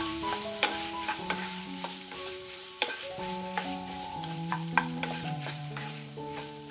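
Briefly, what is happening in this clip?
Wooden spatula stirring and tossing boiled macaroni in masala in a hot non-stick pan, with a light sizzle of frying and scattered clicks and scrapes of the spatula against the pan.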